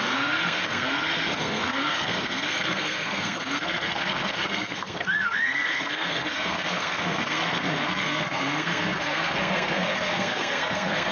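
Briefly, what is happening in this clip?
BMW E34 5 Series doing a burnout: the rear tyres squeal with a wavering high screech while the engine revs hard in repeated rising surges.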